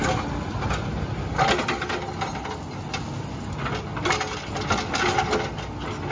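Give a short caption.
Hydraulic breaker on a tracked excavator hammering its chisel into a concrete road slab: a continuous run of sharp blows and cracking concrete over the steady running of the excavator's diesel engine.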